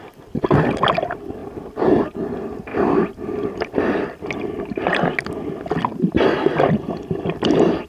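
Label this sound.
water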